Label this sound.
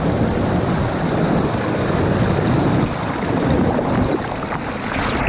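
river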